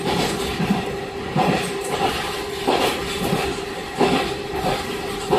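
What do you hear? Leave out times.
Onboard running sound of a KiHa 40 2000-series diesel railcar under way: a steady diesel drone.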